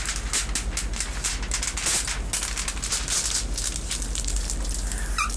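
A sheet of aluminium foil crinkling and rustling as it is folded in three by hand, a dense run of irregular crackles with no break.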